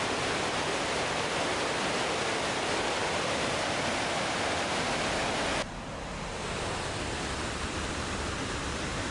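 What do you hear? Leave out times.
Reservoir bellmouth overflow spillway in full flood: water pouring over the rim and down the shaft in a steady rush.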